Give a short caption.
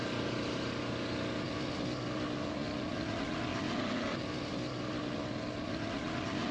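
Boat engine running steadily under way, a hum of several steady tones over a haze of wind noise.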